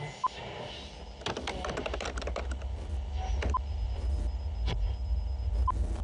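Computer keyboard typing: a quick run of key clicks for about a second, with a few more clicks after, as a command is entered on a terminal. Three short high beeps fall among the typing, over a low steady hum.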